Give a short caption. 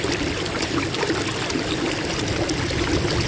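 Water trickling and lapping against a kayak's hull as it moves, a steady wash.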